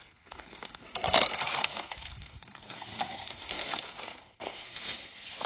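Black plastic trash bag rustling and crinkling as it is handled, with irregular crunches and small clinks, loudest about a second in. It cuts off suddenly near the end.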